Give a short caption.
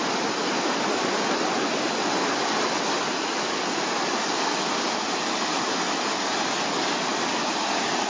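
Floodwater from an overflowing stormwater drain gushing and churning through a fence line and across the footpath in a steady, unbroken rush: the drain is over capacity after a downpour.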